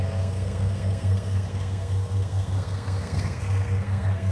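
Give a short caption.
Kubota combine harvester's diesel engine running steadily, a low even hum.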